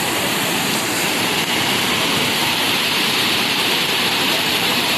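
Fast-flowing floodwater rushing and churning over a road edge: a loud, steady roar of turbulent water that grows a little louder and brighter about two seconds in.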